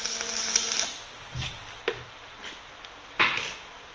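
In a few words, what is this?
welding arc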